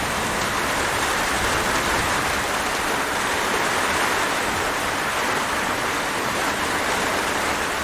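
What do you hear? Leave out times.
Steady rain falling, a dense even hiss.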